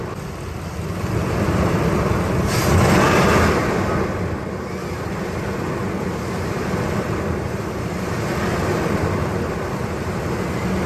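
Nissan Titan 5.6L V8 engine running steadily at a raised idle of about 2,000 RPM while Seafoam is sprayed into its throttle body, with a brief louder hissing rush about three seconds in.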